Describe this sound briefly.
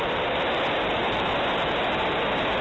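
Steady rushing of airflow and motor noise on a model plane's onboard camera in flight.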